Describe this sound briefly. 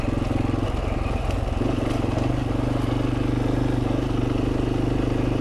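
Motorcycle engine running as the bike is ridden along, with wind and road noise.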